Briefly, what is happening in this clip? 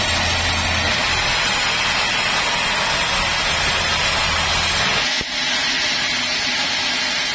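Band sawmill running and sawing keruing timber: a steady machine noise with a hiss from the blade.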